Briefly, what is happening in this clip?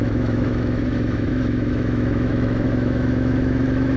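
Motorcycle engine heard from the saddle while riding.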